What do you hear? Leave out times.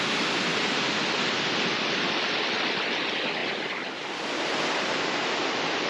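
Rushing water of a mountain stream or waterfall, a steady loud rush whose level shifts several times.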